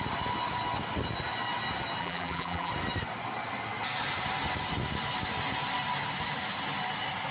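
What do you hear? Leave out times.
Sawmill band saw running and cutting red meranti planks: a steady mechanical whine and cutting noise.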